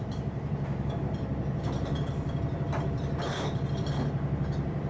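An engine idling steadily, a low, evenly pulsing drone, with a few light knocks and clatters over it.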